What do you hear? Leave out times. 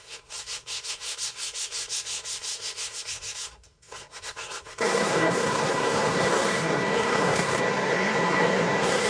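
Power sanding of wooden parts.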